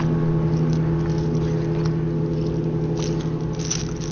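Small metal clicks and clinks of fishing pliers and a lure's hooks as a bass held on a lip-grip is unhooked, over a steady low hum.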